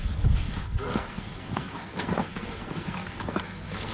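Footsteps of people walking down a grassy dirt track, uneven steps roughly half a second to a second apart.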